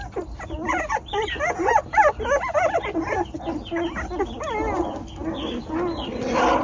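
A litter of young puppies whining and squeaking, many short high-pitched cries overlapping. A harsher, noisier cry comes about six and a half seconds in.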